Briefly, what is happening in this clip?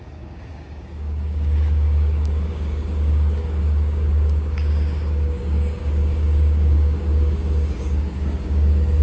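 Long Island Rail Road train at the station.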